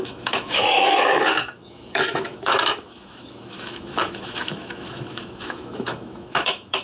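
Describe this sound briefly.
Plastic cling film being handled and rolled around a raw sausage log, crinkling, with scattered clicks and taps on a plastic cutting board.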